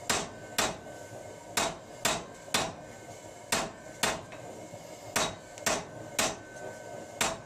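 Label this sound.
hammer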